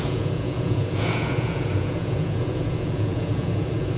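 Steady low hum of an induction hob heating a pan, with a soft brief hiss about a second in.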